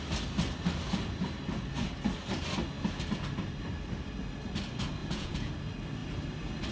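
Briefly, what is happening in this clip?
Container freight train passing through behind an electric locomotive.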